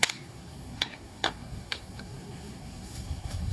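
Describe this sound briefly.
A bopper tapping repeatedly on the edge of a large cherty mudstone cobble to loosen a big spall.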